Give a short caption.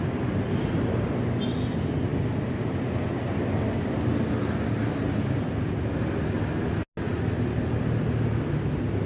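Steady engine and road noise of a vehicle riding through congested rush-hour traffic, with horns tooting.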